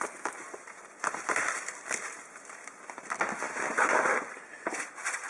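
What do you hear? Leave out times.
Light granular substrate (Hatchrite) poured from a bag into a plastic tub: scattered crackling ticks of granules landing on the plastic and on each other.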